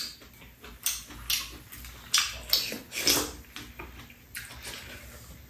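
Two people eating with spoons: irregular clicks of metal spoons against bowls, mixed with short slurps of soup and chewing.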